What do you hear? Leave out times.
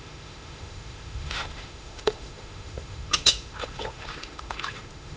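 Water splashing and dripping as pieces of peeled banana stem are rinsed and lifted out by hand.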